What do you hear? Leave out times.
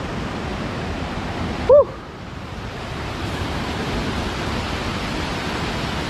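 Steady rush of a jungle stream and waterfall, an even wash of water noise.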